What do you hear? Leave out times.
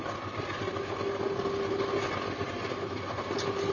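A steady machine hum holding one even tone, with faint sounds of someone eating by hand.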